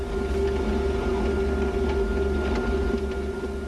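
Kubota B2320 compact tractor's three-cylinder diesel engine running steadily under load while pulling a grading scraper through grass and gravel, a constant hum over a low rumble with no bogging or revving.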